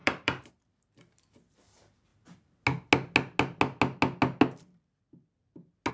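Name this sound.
carving gouge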